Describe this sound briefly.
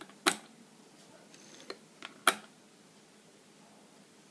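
N gauge model railway during shunting.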